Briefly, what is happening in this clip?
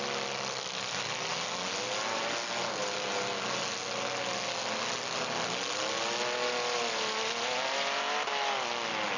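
Demolition derby cars' engines revving hard, several at once, their pitch rising and falling over and over as the cars drive and ram one another in the mud.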